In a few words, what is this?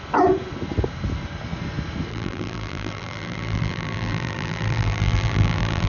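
dog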